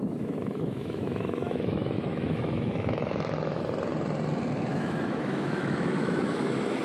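Light helicopter flying overhead, its rotor beating in a fast, steady chop.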